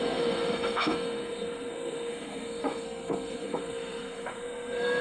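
Household vacuum cleaner running with a steady whine, with a few light knocks along the way.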